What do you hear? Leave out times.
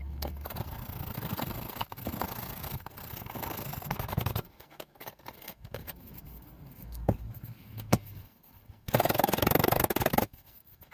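Hand file rasping along the cut edge of an opening in an aluminium door-skin panel, smoothing the raw edge.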